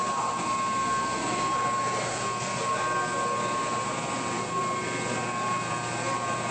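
Loud, steady din of a large hall, with several steady high whining tones running through it.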